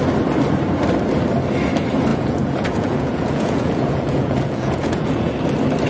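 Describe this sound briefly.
Steady road and engine noise inside the cab of a moving truck.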